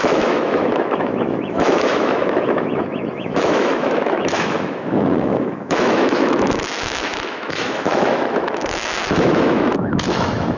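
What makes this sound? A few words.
fireworks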